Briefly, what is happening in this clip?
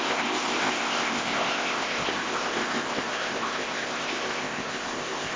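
Shallow creek running over a stony gravel bed, a steady rush of water through small riffles.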